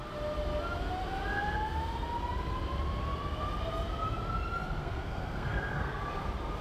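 Metrovalencia electric train pulling out of an underground station: its traction motors whine and climb steadily in pitch as it gathers speed, over a continuous low rumble.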